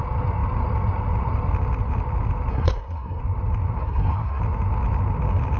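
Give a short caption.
Steady rush of wind buffeting an action camera's microphone on a moving bicycle, mixed with tyre and road noise.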